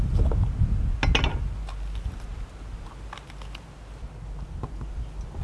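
Cleaver cutting through a red bell pepper and knocking on a wooden chopping board: a cluster of sharp knocks about a second in, then scattered lighter ticks and crunches as the pepper is pulled apart.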